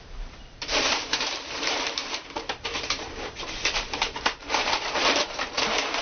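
Crumpled brown kraft packing paper crackling and rustling as hands dig through it in a cardboard shipping box. It starts about half a second in and keeps on in dense crackles.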